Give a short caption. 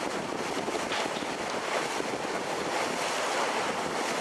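Wind buffeting the microphone over the rush of water along the hull of a passenger ferry under way.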